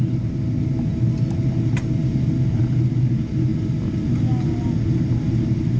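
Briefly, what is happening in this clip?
Steady low rumble of an airliner's engines and airflow heard inside the passenger cabin during descent.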